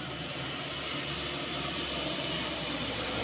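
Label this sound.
truck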